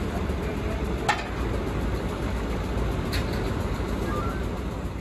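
Roadside traffic noise with a steady low rumble and faint voices of men nearby. Two brief sharp sounds come about one and a half and three and a half seconds in.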